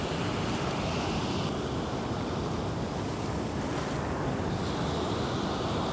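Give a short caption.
Ocean surf breaking and washing up a sand beach, with wind buffeting the microphone.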